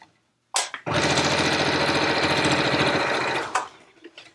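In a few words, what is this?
sewing machine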